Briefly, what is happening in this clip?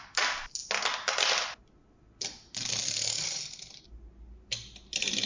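Toy pieces handled on a surface of small magnetic balls, with a toy car moved across the ball-covered driveway: several short runs of rattling clicks.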